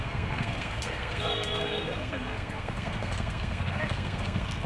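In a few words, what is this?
fire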